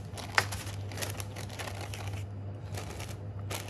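Crinkling and rustling of a plastic piping bag and parchment paper being handled on a worktop, in short irregular bursts with one sharp click about half a second in. A steady low hum runs underneath.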